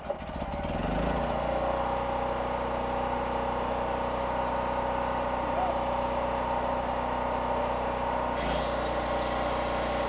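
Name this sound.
generator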